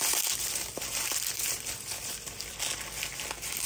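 Packaging crinkling and crackling in irregular bursts as hands pull and tug at it, trying to tear it open, the loudest crackles in the first half-second.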